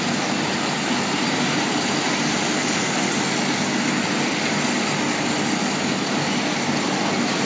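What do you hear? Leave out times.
Several HO scale model trains running around the layout's track: a steady running noise of small electric motors and metal wheels on the rails.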